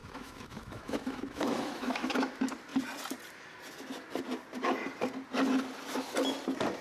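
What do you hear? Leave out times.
Plastic clutch and drive-belt cover of a Polaris Trail Boss 250 ATV being pried and wrenched loose by hand: irregular knocks, rattles and scraping of plastic against the machine. The cover is packed with rodent nest debris.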